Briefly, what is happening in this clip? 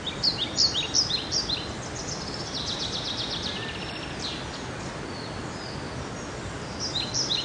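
Mountain stream running steadily over rocks, with birds calling over it.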